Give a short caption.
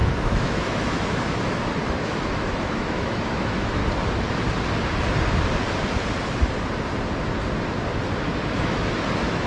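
Gentle surf washing steadily onto a shallow sandy beach.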